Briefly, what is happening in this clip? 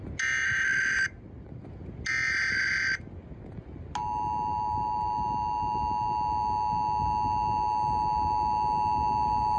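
Emergency Alert System test tones played through a tablet speaker.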